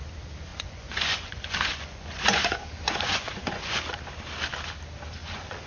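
Irregular crunching steps in dry leaf litter, starting about half a second in and going on unevenly.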